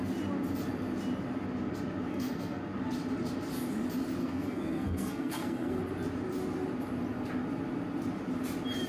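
Steady low rumble of a glassblowing hot shop's furnace and glory hole burners and blowers running, with a few faint clicks and a single low knock about four and a half seconds in.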